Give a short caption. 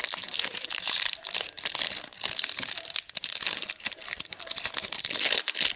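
Trading cards and their foil pack wrapper crinkling and rustling as they are handled close to the microphone.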